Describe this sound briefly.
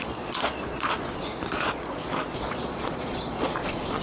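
Close-miked chewing and crunching of crisp raw vegetables such as carrot and cucumber, with many sharp crunch clicks and wet mouth sounds.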